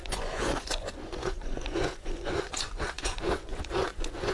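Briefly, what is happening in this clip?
Close-miked biting and chewing of a crumbly green powder-coated block: a dense run of crunching and crackling.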